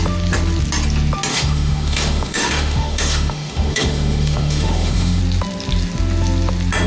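Chopped vegetables stir-frying in hot oil in a kadai, sizzling steadily, while a spatula stirs and scrapes against the pan in irregular strokes.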